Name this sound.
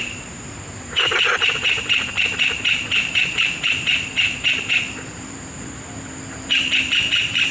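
kingfisher chick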